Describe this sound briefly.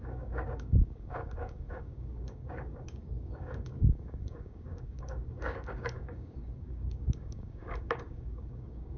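Mini neodymium magnet balls clicking as they snap together one by one, in sharp, irregular clicks with a few louder single knocks.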